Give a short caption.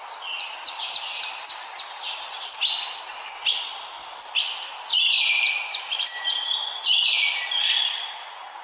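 Many forest birds singing at once: a dense, continuous chorus of overlapping chirps, trills and whistled phrases, over a steady background hiss.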